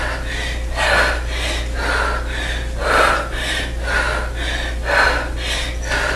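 A woman breathing hard and rhythmically from exertion during kettlebell squats, a sharp breath roughly every half second to a second.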